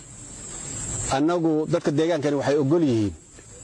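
A man speaking for about two seconds in the middle. Before and after his words there is a steady hiss of background noise, which rises in level during the first pause.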